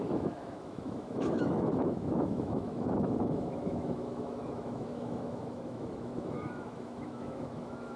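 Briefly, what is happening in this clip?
Outdoor ambience dominated by wind buffeting the microphone, with a low steady hum underneath.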